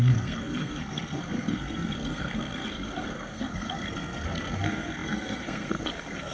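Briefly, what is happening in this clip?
Scuba regulator breathing underwater: stretches of hissing inhalation alternate with low bubbling bursts of exhaled air, a few slow breaths.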